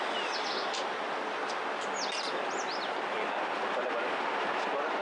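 Birds chirping in short, high, quickly gliding calls over a steady outdoor hiss, with faint distant voices around the middle.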